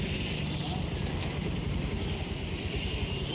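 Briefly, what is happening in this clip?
Outdoor street ambience.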